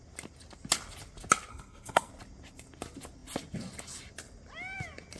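Pickleball paddles hitting a hard plastic ball during a rally: a string of sharp hits, the loudest three coming quickly about half a second in. Near the end there is a short squeak.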